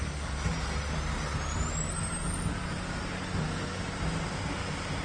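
Oshkosh 6x6 military truck's diesel engine pulling hard up a dirt slope, a steady heavy rumble under broad noise. A thin high whine rises about one and a half seconds in and then holds steady.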